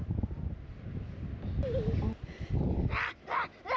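Wind buffeting the microphone, then from about three seconds in a run of short, high-pitched squeals of laughter.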